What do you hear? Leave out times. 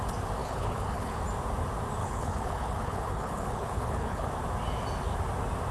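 Steady outdoor background noise, with a few short, faint, high chirps scattered through it.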